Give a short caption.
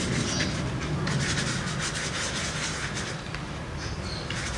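Flat paintbrush scrubbing and dabbing paint onto a paper surface: a faint, irregular rubbing and scratching of bristles, stroke after stroke.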